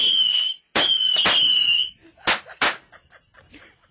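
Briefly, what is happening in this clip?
Fireworks going off in a small wooden room. First comes a quick string of firecracker bangs.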